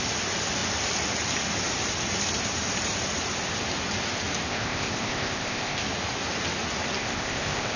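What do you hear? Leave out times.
Heavy rain falling steadily, a dense even hiss with a few sharper drop hits scattered through it.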